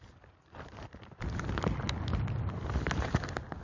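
Wind buffeting the microphone on a boat's open deck: quieter at first, then from about a second and a half in a loud, rough rumble full of crackles.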